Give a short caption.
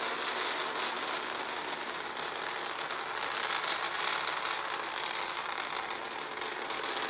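Starship SN9's Raptor rocket engines firing during powered ascent.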